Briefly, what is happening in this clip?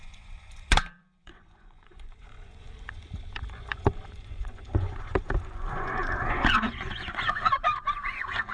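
Underwater sound picked up through an action camera's housing: a steady crackle and rush of water.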